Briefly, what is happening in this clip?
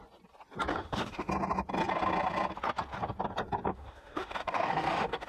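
Steel being worked by hand at a bench vise.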